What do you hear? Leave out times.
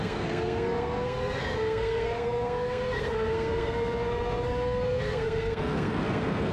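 Sportbike's inline-four engine running at high revs under hard acceleration.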